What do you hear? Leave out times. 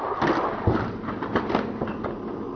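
Die-cast Hot Wheels cars rolling down a plastic drag-race track: a loud, steady rolling rumble.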